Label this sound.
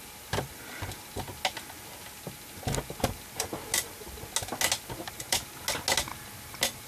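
raindrops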